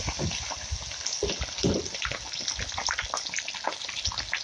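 Fish deep-frying in a kadai of hot oil: a steady sizzle with scattered pops and crackles. Along with it comes the wet sloshing of a hand working fish pieces through the spice batter.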